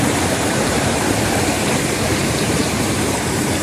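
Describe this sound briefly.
Fast water rushing along a narrow stream channel, a steady unbroken rush.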